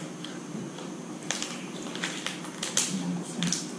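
A small plastic wrapper being handled and picked open by hand, crinkling with a run of irregular sharp crackles and clicks.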